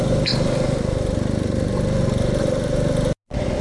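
Royal Enfield Classic 350's single-cylinder engine running steadily as the motorcycle is ridden, heard from the rider's seat, with one brief high chirp under half a second in. The sound drops out for an instant near the end.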